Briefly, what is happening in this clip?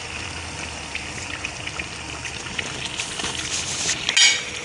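Besan-battered bread pakoras deep-frying in hot oil: a steady, faint sizzle with small crackles.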